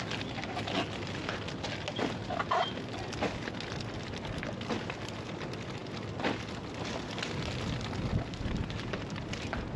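Scattered crackles and sharp snaps over a steady hiss: fresh banana leaves and banana-stalk sections crackling on the hot stones of an imu pit as they are laid on.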